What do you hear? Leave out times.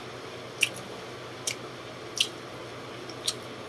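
A person chewing and smacking their lips while eating fish by hand.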